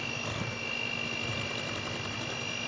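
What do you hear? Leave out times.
Moulinex electric hand mixer running steadily, its beaters whisking egg whites with a pinch of salt into stiff peaks in a glass bowl.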